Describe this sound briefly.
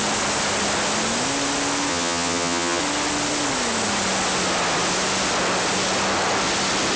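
Rush of wind over the onboard camera of an electric Parkzone RC warbird in flight, with the motor and propeller hum stepping between a higher and a lower pitch several times as the throttle is moved, and a faint high whine above it.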